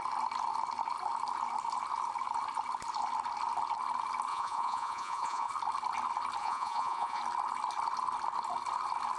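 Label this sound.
water stream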